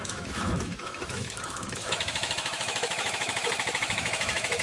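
Airsoft gun firing a long full-auto burst, a fast even rattle of shots starting about two seconds in and still going at the end.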